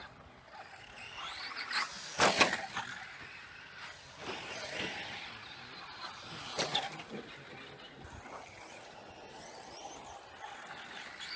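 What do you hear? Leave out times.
Brushless electric RC trucks driving past on a dirt track, their motors whining.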